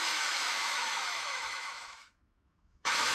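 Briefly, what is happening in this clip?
Porter-Cable 7¼-inch circular saw driving a Hercules beam cutter chain bar, run free in the air without cutting.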